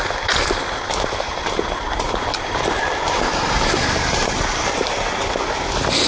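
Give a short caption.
Footsteps of a person walking, heard as faint irregular ticks.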